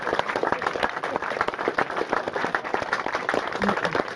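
A group of people applauding: many hands clapping steadily, with one pair clapping close by.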